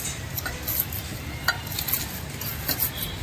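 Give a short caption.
Small metal hand trowel scraping and tapping in soil and against a plastic pot while filling it.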